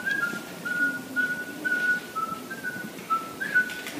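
A person whistling a short tune, fairly quietly: a run of about a dozen short notes stepping up and down in pitch.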